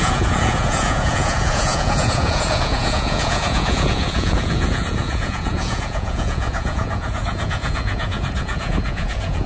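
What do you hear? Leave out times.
Union Pacific steam locomotives, including 4-8-4 No. 844, running past under steam, a loud steady rush of exhaust and running gear.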